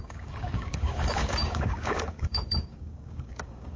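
A hooked crappie splashing at the water's surface as it is reeled up to the boat, mostly around the middle of the clip. A few short, high chirps come through the splashing.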